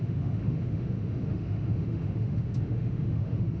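Airliner cabin noise on the landing approach: a steady, loud, low rumble of engines and airflow heard from inside the cabin.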